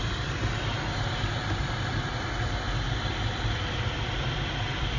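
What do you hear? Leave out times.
Steady rush of airflow over the canopy inside the cockpit of a Duo Discus glider gliding just after release from tow, with a low, even rumble.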